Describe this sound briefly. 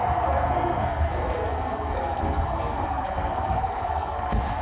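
Vehicle siren sounding one steady tone with a fast warble, over the low rumble of engines.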